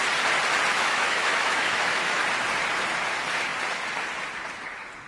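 Theatre audience applauding, a dense patter of clapping that dies away over the last second or two.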